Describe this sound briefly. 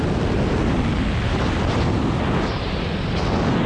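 Loud, steady wind noise buffeting the camera's microphone from air rushing past in fast, low flight, with no engine sound.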